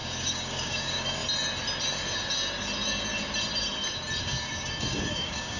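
Minivan engine running at low speed close by, a steady low hum, with high-pitched chirping in the background.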